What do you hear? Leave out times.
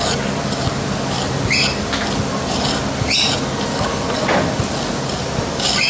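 Palette knife spreading oil paint across a canvas panel.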